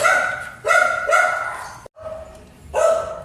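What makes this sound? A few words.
dog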